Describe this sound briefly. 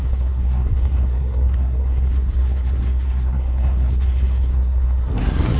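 Fishing boat's engine running with a steady low rumble, with wind on the microphone.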